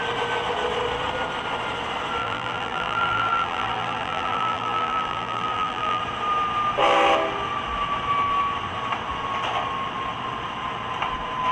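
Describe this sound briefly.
Diesel locomotive sound from an ESU LokSound decoder in an HO-scale GE Dash 9 model, played through a small Bowser dual cube speaker: the engine runs steadily with a high whine that falls slowly and evenly in pitch.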